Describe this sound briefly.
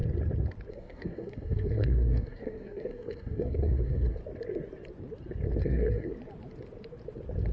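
A snorkeler breathing through a snorkel, heard muffled underwater.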